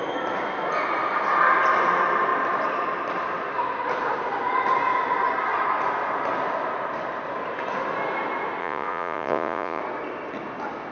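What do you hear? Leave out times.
Echoing badminton-hall din from several games at once: rackets hitting shuttlecocks in scattered sharp clicks, over a wash of distant players' voices.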